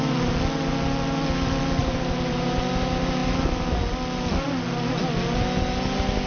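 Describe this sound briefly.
Quadcopter drone's motors and propellers buzzing steadily in flight, a blend of several close pitches, heard from the camera on board.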